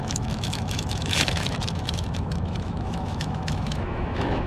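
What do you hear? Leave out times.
Steady low rumble of traffic on the bridge.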